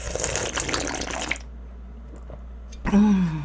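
A person slurping spicy jjamppong broth straight from the rim of a pan: one long noisy slurp of about a second and a half. About two and a half seconds in comes a short voiced sigh that falls in pitch.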